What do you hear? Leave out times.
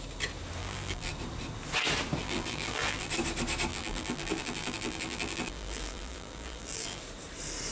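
Hand tool scraping and cutting at a small wooden workpiece: scattered short scrapes.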